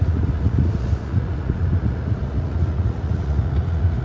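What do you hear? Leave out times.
Car cabin noise while driving.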